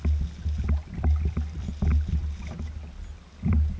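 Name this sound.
kayak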